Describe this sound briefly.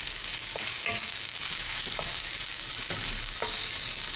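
Sliced onions sizzling in hot oil in a metal pan, with a wooden spatula scraping and tapping the pan as they are stirred.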